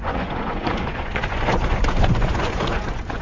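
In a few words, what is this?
bike tyres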